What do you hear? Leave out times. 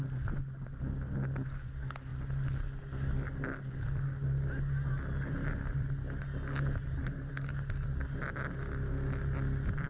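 Jet ski engine running steadily at speed, with water rushing past.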